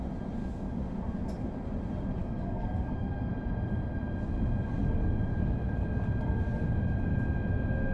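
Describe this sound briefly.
Electric multiple-unit train pulling away from a station and accelerating: the traction motors' whine climbs steadily in pitch over the rumble of the running gear, which slowly grows louder.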